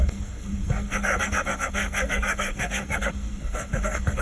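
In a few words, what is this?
stylus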